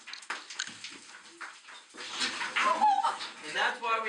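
Scraping and clattering of loose rock and old timbers underfoot while climbing through a mine stope. About halfway through, a louder high, wavering voice-like sound joins in.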